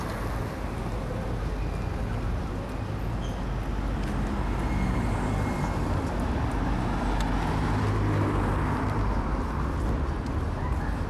Soundscapes > Urban
Busy Night City Main Road - London
Slightly busy main road ambience, recorded in London at night. Includes cars passing by, bicycles passing by, distant horns, passing voices, slight footsteps and various clicking sounds.
ambience, traffic, night, field-recording, city, people, london, noise, busy, street